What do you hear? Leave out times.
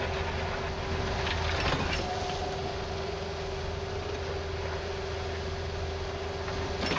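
Takeuchi TB260 mini excavator's diesel engine running steadily with a constant whine, as it works its boom and bucket.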